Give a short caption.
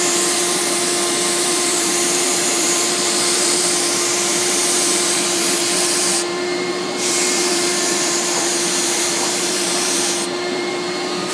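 Fuji three-stage HVLP turbine running steadily with a hum, and the gravity-feed spray gun hissing as it sprays undiluted marine spar varnish.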